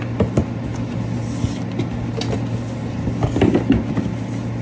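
Light clicks and rustles of a paper card and packaging being handled, with a cluster of small knocks about three and a half seconds in, over a steady low hum.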